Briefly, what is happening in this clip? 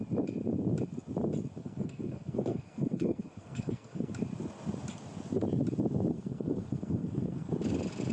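Coal-fired live-steam garden-railway locomotive with its auxiliary steam blower on, a steady hiss while boiler pressure is still low.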